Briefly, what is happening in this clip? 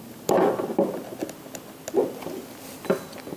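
Irregular light clicks and knocks of small objects being handled.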